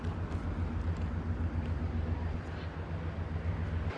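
A taxi's engine running with a steady low hum, which cuts off abruptly about four seconds in.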